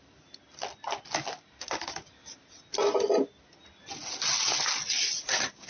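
Parts of a rice cooker being handled: a run of light clicks and knocks as the plastic steaming basket and pieces are moved, a louder clunk about two and a half seconds in, then rustling of packaging with a sharp click near the end.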